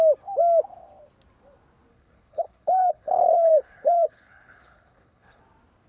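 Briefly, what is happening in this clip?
Spotted dove cooing.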